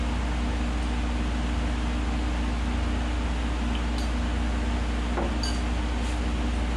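Window air-conditioning unit running with a steady, even hum and a low drone underneath.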